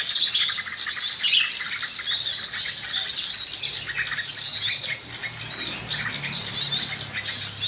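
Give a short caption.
Many small birds chirping and twittering in a dense, continuous high chorus.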